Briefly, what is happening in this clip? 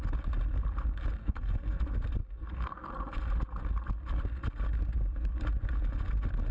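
Mountain bike descending rough dirt singletrack at speed, heard through the rider's action camera: a loud, steady low rumble of wind and trail noise on the microphone, with scattered knocks and rattles from the bike over rocks and bumps.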